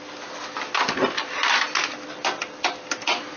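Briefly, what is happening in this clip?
Ratcheting screwdriver backing screws out of a satellite receiver's sheet-metal chassis.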